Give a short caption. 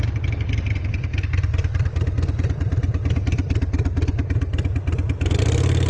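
Harley-Davidson Sportster XL883's air-cooled V-twin running through shotgun exhaust pipes with Thunder Torque inserts, revving up through the gears with brief dips at each shift.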